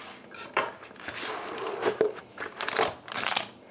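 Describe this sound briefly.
Foil wrapping of a hockey card pack crinkling and crackling in irregular bursts as hands handle it in its cardboard box.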